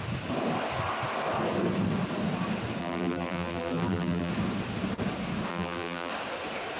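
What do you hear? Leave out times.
High-pressure car wash spray.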